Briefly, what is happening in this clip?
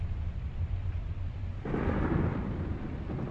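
Thunder: a steady low rumble.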